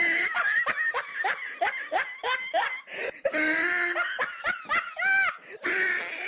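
Loud, high-pitched laughter in quick repeated peals, with a brief dip around five and a half seconds in.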